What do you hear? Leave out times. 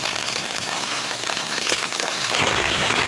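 Rain falling on standing floodwater: a steady patter of many small drops splashing on the water surface.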